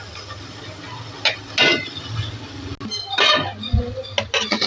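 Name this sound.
pots and utensils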